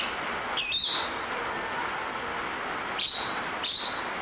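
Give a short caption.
Javan myna giving short, sharp calls over and over, sometimes in quick runs, over a steady hiss of rain sound.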